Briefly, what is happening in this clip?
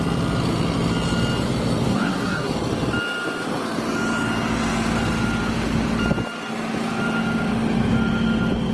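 Heavy road-roller diesel engines running, with a reversing alarm beeping steadily over them.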